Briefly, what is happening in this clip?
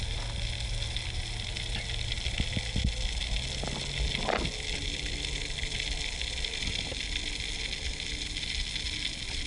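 Underwater sound picked up by a camera in a waterproof housing: a steady high crackling hiss, broken by scattered sharp clicks and knocks.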